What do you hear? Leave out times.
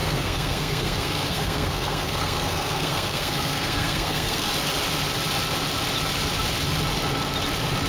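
Rain falling on a moving car's windshield and roof, heard from inside the cabin, over the steady hiss of tyres on the wet road.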